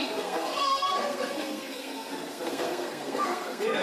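A crowd of adults and small children chattering, with high-pitched children's voices calling out about a second in.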